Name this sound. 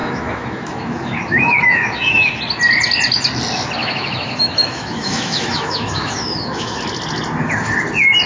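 bird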